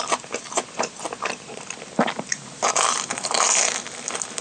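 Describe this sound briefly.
Chewing and biting of deep-fried curry bread (karē pan).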